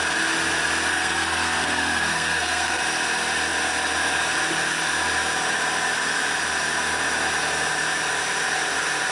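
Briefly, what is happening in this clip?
Outrigger boat's engine running steadily under way, with water rushing past the hull.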